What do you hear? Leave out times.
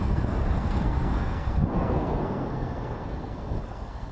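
Wind rushing over the microphone of a camera on a bicycle ridden at speed, a steady low rumble mixed with road noise.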